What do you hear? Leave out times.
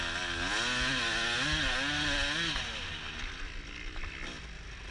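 Motocross bike engine at race pace, the revs rising and falling again and again as the rider throttles and shifts around the track, over a heavy wind rumble on the bike-mounted microphone.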